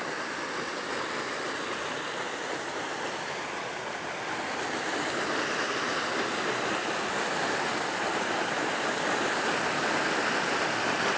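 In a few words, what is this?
flowing water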